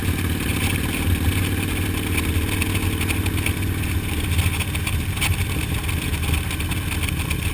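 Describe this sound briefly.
Touring motorcycle's engine running steadily at road speed, heard from the rider's seat.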